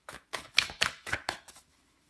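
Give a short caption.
Deck of oracle cards being shuffled by hand.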